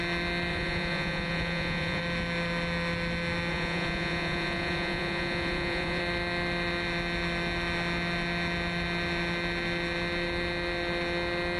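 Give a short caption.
Two-stroke glow engine of an RC Telemaster model plane running steadily in flight, heard close up from a camera mounted under the plane.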